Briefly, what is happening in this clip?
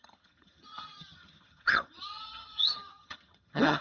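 Sheep and goats of a herded flock bleating repeatedly, one call after another and some overlapping, with several short, loud bleats close by.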